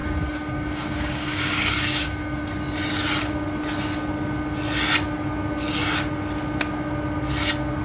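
Sheets of paper rustling and tearing as a knife blade is drawn through them, heard as six short rasping swishes with a longer one about half a second in. This is a paper-cutting test of the freshly sharpened edge.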